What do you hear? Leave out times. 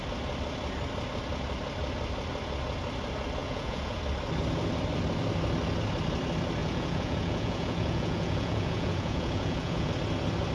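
Heavy engine idling steadily.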